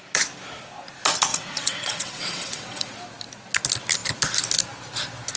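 Keystrokes on a computer keyboard: a few scattered key presses, then a quicker run of typing from about three and a half seconds in.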